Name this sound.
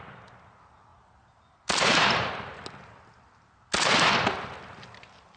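shotgun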